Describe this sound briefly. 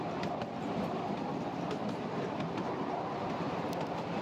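Miniature railway train running along the track, heard from on board an open passenger carriage.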